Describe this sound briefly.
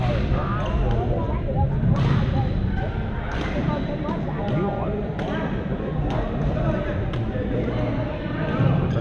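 Badminton rackets hitting shuttlecocks on several courts, a steady scatter of sharp cracks through the whole stretch, among players' voices, all echoing in a large gym hall.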